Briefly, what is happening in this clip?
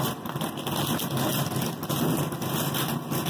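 Clear plastic snack packaging crinkling and rustling in several irregular bursts as a wrapped pack of mochi is handled and opened.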